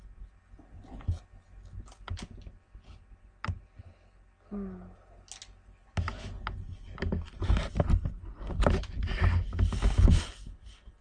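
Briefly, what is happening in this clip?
Small dogs, a Shih Tzu and a Chihuahua, scuffling and playing with a chew toy on a hardwood floor: irregular scraping, knocking and clicking in two noisy spells, with a quieter stretch between.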